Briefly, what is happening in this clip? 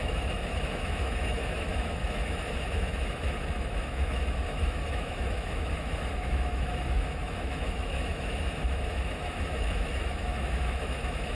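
Honda XRE 300 single-cylinder motorcycle engine running under way on a dirt road, mixed with wind and road rumble.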